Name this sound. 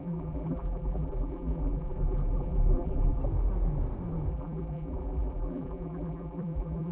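car interior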